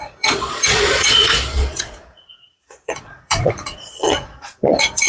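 Eating sounds: a metal spoon clinking and scraping in a glass bowl, with chewing, and a run of sharp clinks about three to four seconds in. The loudest sound, near the end, is slurping from the glass bowl tipped up to the mouth.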